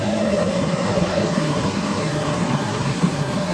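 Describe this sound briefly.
220-model EPE foam sheet extrusion machine running in production, giving a steady low machine hum with a thin, even whine above it.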